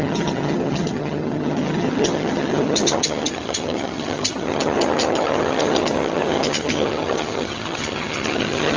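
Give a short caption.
Long string of railroad tank cars rolling past, wheels clattering over the rail joints in slow swells.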